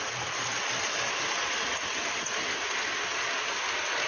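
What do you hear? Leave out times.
Garden-scale model steam-outline train running along its track.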